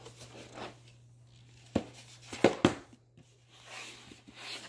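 Cardboard model kit box handled and turned over on a wooden table: scraping and rustling, with a sharp knock about two seconds in and two louder knocks half a second later.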